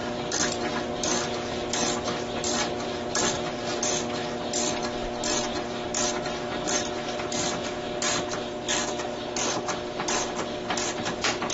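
Hand ratchet tightening radiator mounting bolts: a short run of pawl clicks on each back-swing, repeating evenly about every two-thirds of a second, with a slightly sharper burst near the end.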